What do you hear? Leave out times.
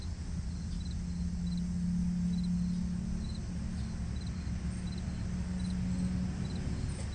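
Outdoor ambience.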